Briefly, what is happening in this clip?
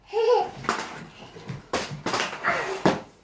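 A toddler laughing and babbling, with several short sharp knocks from toy swords striking each other.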